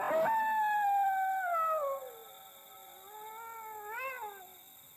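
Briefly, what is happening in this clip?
Two long canine howls, each sliding slowly down in pitch.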